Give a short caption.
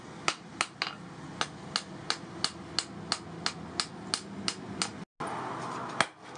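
Blacksmith's hand hammer forging a red-hot steel file on a small anvil.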